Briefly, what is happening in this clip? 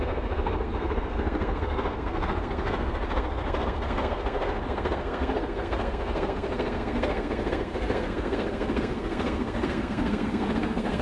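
Steam locomotive, the LNER K4 'The Great Marquess', sounds three short whistle blasts as it comes through a tunnel; the last blast is the loudest.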